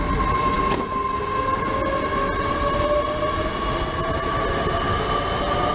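A train accelerating, its drive note a steady whine that rises slowly in pitch as it picks up speed, over a rumble of running gear.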